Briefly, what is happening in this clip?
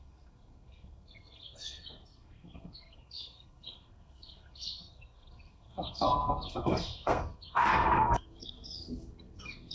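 Birds chirping in the background.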